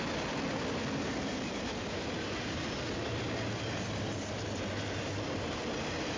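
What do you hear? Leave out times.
Florida East Coast Railway freight train passing at speed.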